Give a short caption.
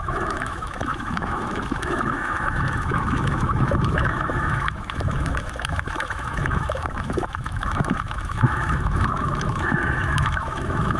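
Water gurgling and sloshing picked up underwater, muffled.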